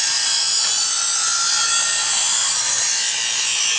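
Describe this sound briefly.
Chef's Choice electric knife sharpener running, its abrasive discs grinding the steel edge of a chef's knife drawn slowly through the coarse first-stage slot: a steady high grinding hiss over the low hum of the motor.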